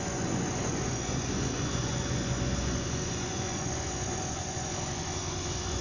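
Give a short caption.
Align T-Rex 450 XL electric RC helicopter flying: a steady high whine from its motor and gears over the whirr of the rotor blades, the pitch shifting a little as it manoeuvres.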